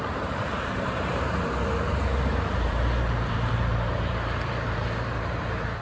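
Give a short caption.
Steady multi-lane expressway traffic heard from above: the continuous hiss of tyres and engines of passing cars.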